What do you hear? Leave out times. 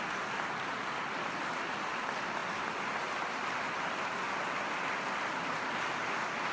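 Audience applauding steadily in a large stone cathedral.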